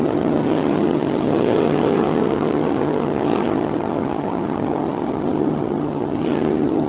London, UK - Fireworks 05 November
Fireworks recording on 05 November around 19:30; recorded with Roland R44e + USI Pro.